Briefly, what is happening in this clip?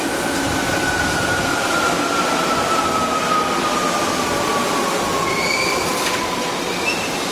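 Tobu 20000 series chopper-controlled electric train running, its traction motors whining over the rumble of wheels on rail.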